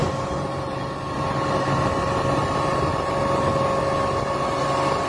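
Honda BF250D V6 outboard motor running steadily with the boat under way: an even engine drone with a constant high whine over it.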